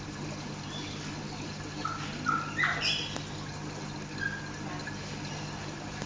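Steady low hum with faint water trickling from an aquarium filter. A few short, high chirps come about two to three seconds in.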